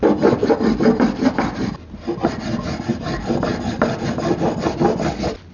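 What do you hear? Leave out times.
Serrated blade of a cake leveler sawing back and forth through a chocolate sponge cake layer against a wooden board, in two bursts of quick strokes.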